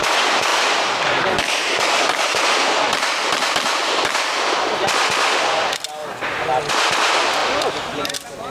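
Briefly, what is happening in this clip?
Handgun shots fired in strings during a practical shooting course of fire.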